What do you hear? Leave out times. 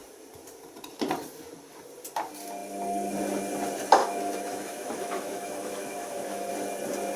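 Tricity Bendix AW1053 washing machine tumbling a wash load.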